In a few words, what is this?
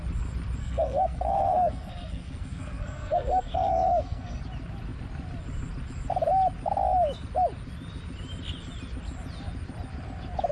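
dove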